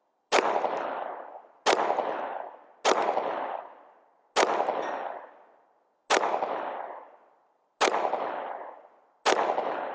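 Seven pistol shots fired at a slow, steady pace, about one every second and a half. Each crack trails off in an echo lasting about a second and a half.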